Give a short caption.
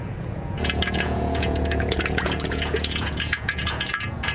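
Cooking oil pouring from a plastic bottle and splashing into a steel wok.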